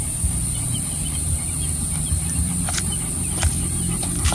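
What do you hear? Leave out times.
Two-day-old chicks peeping softly in short chirps while they feed, with their mother hen clucking.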